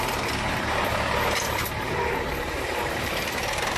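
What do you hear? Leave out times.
David Brown 1490 tractor's four-cylinder diesel engine running steadily, heard close by with a fast knocking diesel beat.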